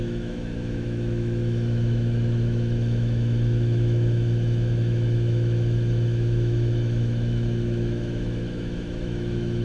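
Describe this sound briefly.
Piper Aerostar's twin piston engines and propellers droning steadily inside the cockpit on approach.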